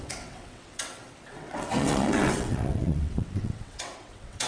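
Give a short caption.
Chain rigging being worked to lift and turn a heavy steel welding table: irregular metallic rattling and clanking.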